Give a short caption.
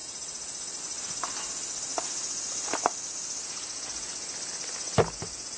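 Steady high-pitched chorus of cicadas throughout, with a few metal clanks while the rusted wheelbarrow is taken apart.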